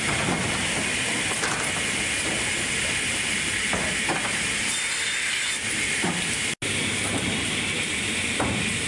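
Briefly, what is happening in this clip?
Steady hissing machine noise from a Delrieu board-stacking line, with irregular knocks and clacks as sawn boards are pushed along and dropped onto the stack.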